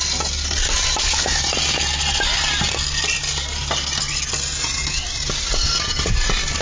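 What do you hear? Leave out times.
Clay bricks stood on end toppling one after another like dominoes: a rapid, irregular run of dry clacks as each brick knocks over the next, over a steady hiss.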